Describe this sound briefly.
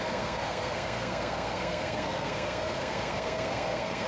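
Electric motor driving a small centrifugal fan through a toothed timing belt, started from a frequency inverter.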